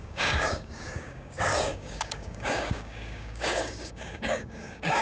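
A man gasping for breath, heavy panting breaths about one a second: he is out of breath from running up a long, steep flight of stone steps.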